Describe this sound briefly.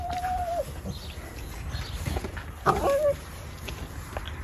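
A Cavalier King Charles spaniel whining in short high calls.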